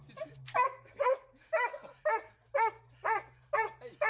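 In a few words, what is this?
dog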